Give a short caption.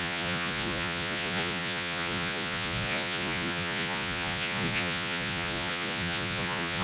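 Water from a granite wall fountain falling down the wall face into a shallow pebble-lined pool: a steady, even splashing.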